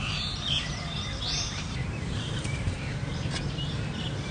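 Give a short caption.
Small birds chirping outdoors.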